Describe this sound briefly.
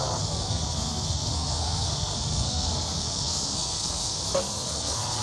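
Insects buzzing steadily in a high, even drone, with a low rumble underneath.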